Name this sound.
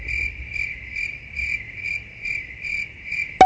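applause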